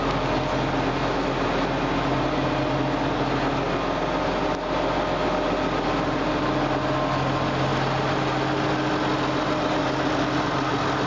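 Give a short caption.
John Deere 7920 tractor's six-cylinder diesel engine running steadily.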